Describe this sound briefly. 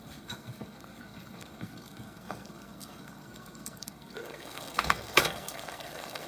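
Stew simmering in a covered pot: a steady low hiss with small scattered pops and crackles.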